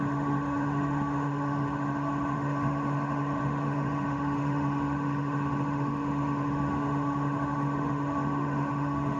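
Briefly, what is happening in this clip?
Cabin noise inside an Airbus A319 in flight: the steady drone of the jet engines, made of several even hum tones over a rush of airflow, unchanging throughout.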